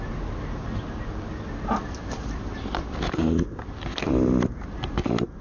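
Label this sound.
animal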